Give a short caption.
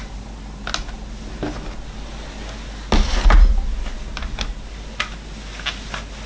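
Plastic CD jewel cases clicking and clacking as they are picked up and set against one another on a wooden table: a string of separate sharp clicks.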